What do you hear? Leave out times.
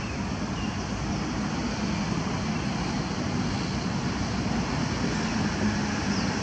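Steady roar of road traffic noise.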